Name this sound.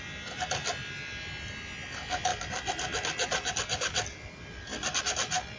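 hacksaw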